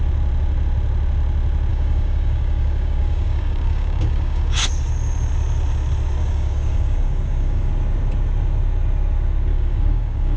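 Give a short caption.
Western Star truck's diesel engine idling at a standstill, a steady low rumble heard inside the cab.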